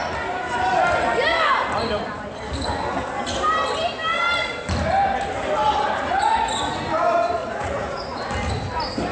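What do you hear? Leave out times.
Basketball bouncing on a gym floor during play, amid a crowd's overlapping voices and shouts in a large, echoing gymnasium.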